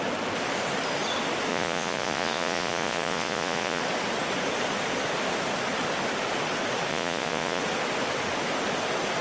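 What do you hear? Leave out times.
River rapids: fast shallow water running over rocks, an even, unbroken rush of water.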